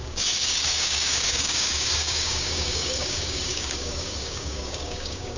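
Rasam liquid with tomato pieces poured into a hot oil tempering of mustard seeds, garlic and cumin in a wok: a sudden loud sizzle about half a second in, which slowly dies down.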